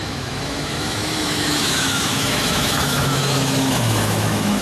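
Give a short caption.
A car driving past.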